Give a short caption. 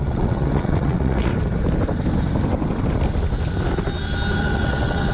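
A CH-47F Chinook's rotors and engines running loud and steady, heard from inside the cabin at the open floor hatch, with a rush of wind.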